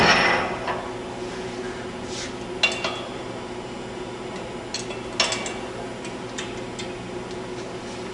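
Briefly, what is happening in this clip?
Gantry automation machine working steel parts on its table: about twenty sharp metallic clanks at irregular intervals, each ringing briefly, over a steady machine hum.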